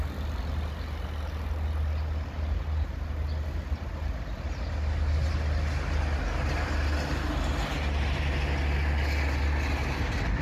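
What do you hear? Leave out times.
Freight train hauled by two electric locomotives approaching slowly: a steady low rumble.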